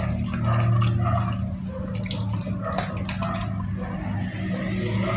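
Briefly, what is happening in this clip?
American pit bull puppy chewing raw chicken, with irregular crunching clicks, over a steady high-pitched whine and a low hum.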